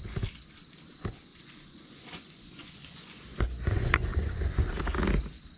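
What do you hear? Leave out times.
Crickets chirping in a steady, finely pulsed high trill. Handling noise on the microphone cuts across it.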